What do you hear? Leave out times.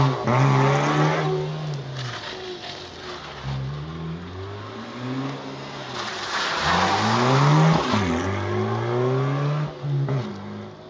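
Ford Puma 1.7's four-cylinder engine driven hard, its revs rising and falling over and over through tight turns, with tyres squealing.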